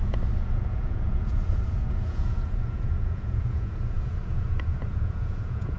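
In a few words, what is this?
vehicle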